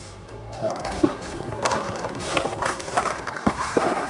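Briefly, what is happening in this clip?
Metal coin box of a Speed Queen commercial washer being unlocked and slid out, with a run of metal clicks and rattles.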